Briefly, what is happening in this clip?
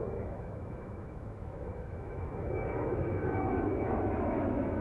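Twin-engine narrow-body jetliner climbing out overhead after takeoff.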